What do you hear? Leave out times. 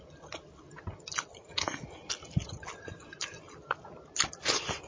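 Close-up eating sounds: wet chewing and squishing of rice mixed by hand with fish curry gravy, with many short, irregular wet clicks.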